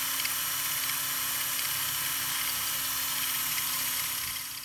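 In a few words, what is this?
cordless drill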